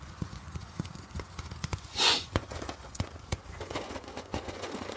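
Scattered light clicks and knocks from handling over a steady low rumble, with one short breathy rush about two seconds in.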